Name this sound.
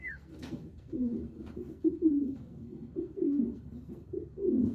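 pigeon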